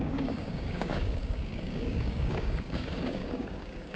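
Mountain bike riding fast down a rough dirt trail: steady tyre rumble and drivetrain rattle, with a few sharp knocks from the bike over bumps.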